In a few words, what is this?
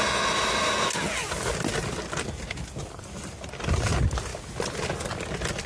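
heat gun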